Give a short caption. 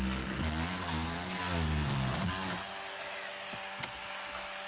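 Small handheld power tool's motor running.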